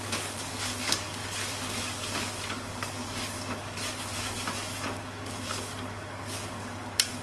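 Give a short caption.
Pork, onion and soba noodles frying in a frying pan with a soft sizzle. Chopsticks click and tap against the pan now and then.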